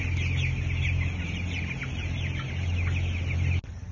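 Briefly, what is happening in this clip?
A large flock of young broiler chickens peeping and chirping constantly over a steady, pulsing low hum.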